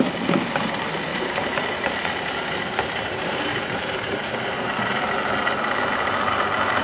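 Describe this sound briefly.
OO gauge model locomotive running on the track.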